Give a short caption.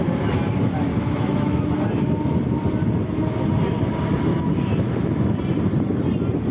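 Steady rumble of a moving train heard from aboard: wheels running over the rails.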